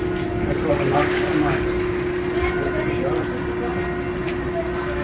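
A ferry's engine running steadily: a constant low hum with a rumble underneath, and voices talking in the background.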